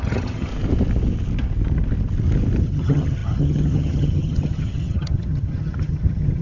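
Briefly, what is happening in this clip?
Wind buffeting the microphone of a mountain bike's handlebar camera, mixed with the rumble of knobby tyres rolling over a dirt trail. Scattered short clicks and rattles come from the bike as it runs over the rough ground.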